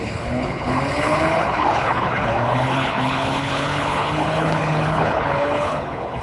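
A BMW saloon's engine revving hard, its pitch climbing for several seconds as the car drifts, over the squeal and scrub of the rear tyres sliding on asphalt. The engine note drops back about a second before the end.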